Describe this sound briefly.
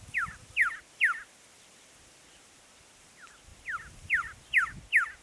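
Male red-lored whistler singing: two phrases of about five quick, sharply falling whistled notes each.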